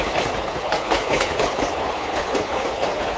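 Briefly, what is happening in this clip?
Indian Railways passenger trains running side by side on adjacent tracks, heard from an open coach door: a steady rumble and rush of wheels on rail.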